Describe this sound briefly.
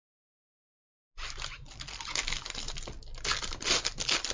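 Trading cards and their pack wrapper being handled.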